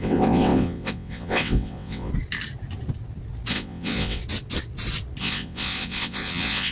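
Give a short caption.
Aerosol spray paint can sprayed in a quick run of short hisses.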